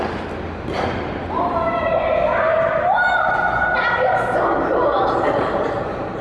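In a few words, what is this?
ice skate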